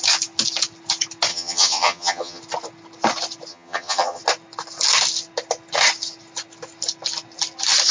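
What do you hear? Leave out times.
Baseball card packs (2019 Topps Museum Collection) being opened by hand: a long string of short crinkles, crackles and tearing of the wrapper as cards are slid out and handled, over a faint steady hum.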